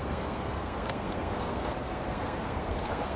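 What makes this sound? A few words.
outdoor ambience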